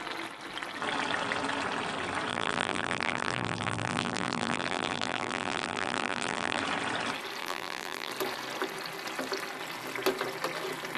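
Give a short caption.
Shol fish curry bubbling and sizzling in a frying pan: a steady hiss with scattered clicks and scrapes from a metal spatula.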